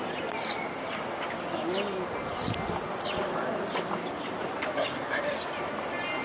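Small birds chirping faintly in the open air: scattered short, high chirps, with one sharp click about half a second in.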